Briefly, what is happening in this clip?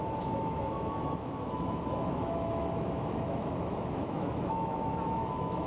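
A passenger train's coaches roll along the station tracks with a steady rumble of wheels on rail.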